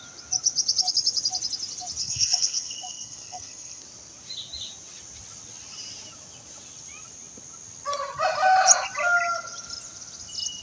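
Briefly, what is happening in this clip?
Birds calling.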